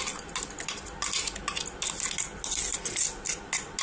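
Spoon scraping and tapping against the inside of a steel mixer-grinder jar while scooping out thick green coriander chutney: a string of irregular clicks and scrapes, several a second.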